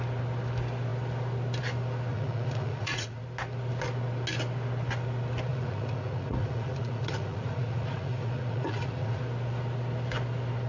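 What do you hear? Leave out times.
Kitchen sounds: a steady low hum with scattered sharp clinks of utensils against a pot and dishes.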